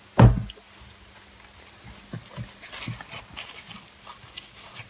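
A single sharp knock about half a second in, then soft rustling of a paper tissue and light clicks of metal tweezers as the small negative battery contact of a Sony cassette player is wiped.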